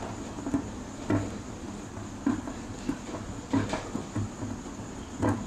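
Small sharp clicks and light scraping of a screwdriver turning a screw into a four-stroke carburetor's float bowl, a few ticks spaced irregularly about a second apart.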